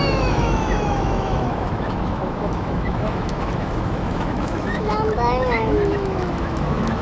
Berlin: Vermessungspunkt Maybachufer / Bürknerstraße - Klangvermessung Kreuzkölln ::: 26.05.2011 ::: 18:59
Berlin, Germany, 26 May 2011